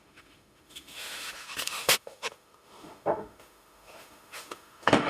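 Kitchen handling sounds at a countertop: scattered knocks and clicks, then a louder clatter near the end as a serving bowl is fetched.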